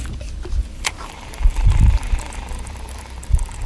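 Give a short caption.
Handling noise from a baitcasting rod and reel while a hooked bass is being played to the boat: scattered sharp clicks and low knocks.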